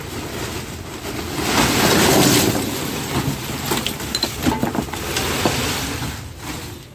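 Lumps of charcoal being scooped and poured into a plastic sack, with the sack rustling. A rush of clattering charcoal about one and a half to two seconds in, then scattered clinks and knocks of single lumps.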